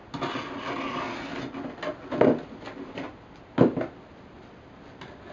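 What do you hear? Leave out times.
Scalpel blade cutting through a cardboard box, an uneven series of scraping, rasping strokes, with a few sharp knocks in between.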